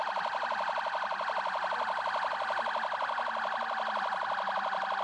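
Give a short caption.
Emergency-vehicle sirens sounding continuously, a loud, steady, fast-pulsing tone.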